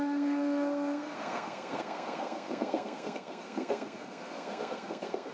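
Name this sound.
train horn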